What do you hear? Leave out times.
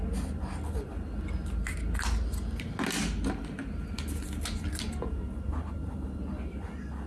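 Posca paint marker nib scratching and tapping on paper in quick short strokes, a long run of light ticks.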